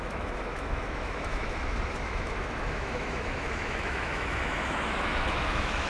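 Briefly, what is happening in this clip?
Heavy-lift cargo ship passing close by: a steady low rumble with the rushing hiss of water along its hull.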